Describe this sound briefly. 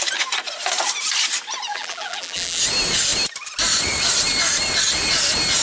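Workshop handling noise: a scatter of short, sharp clicks and knocks as boards and tools are set down and worked.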